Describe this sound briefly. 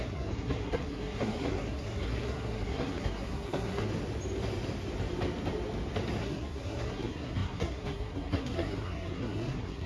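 A train running past close by, with a heavy rumble and wheels clacking over rail joints.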